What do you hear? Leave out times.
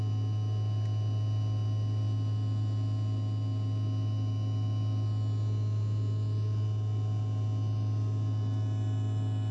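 Jet airliner cabin noise in flight: a steady engine drone with a strong low hum and several faint steady higher tones over a noisy rush.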